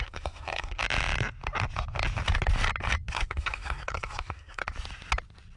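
Irregular clicking, crackling and scraping from the dash-mounted camera and its mount being moved about, over a low rumble of the vehicle on the road.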